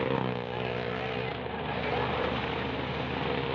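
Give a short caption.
A motorcycle and a car running hard as they circle the vertical wall of a well-of-death pit.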